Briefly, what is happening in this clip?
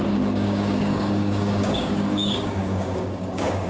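Kitchen knife slicing geoduck on a plastic cutting board.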